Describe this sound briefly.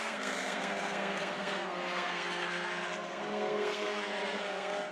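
Several IMCA Sport Compact race cars' four-cylinder engines running hard at racing speed, with their pitch rising and falling as the cars lap and pass. Now and then a single car stands out above the rest.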